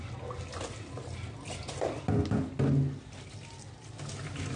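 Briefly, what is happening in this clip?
Kitchen tap running into an aluminium pan held in a stainless steel sink as the pan is rinsed and scrubbed under the stream.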